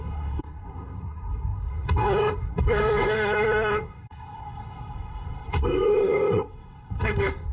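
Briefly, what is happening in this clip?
A string of car horns from different cars, one after another.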